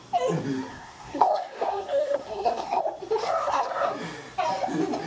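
People laughing hard, in repeated bursts.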